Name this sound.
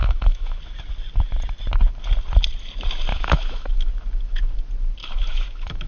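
fish splashing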